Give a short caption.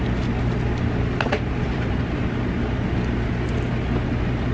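A steady low background hum in a kitchen.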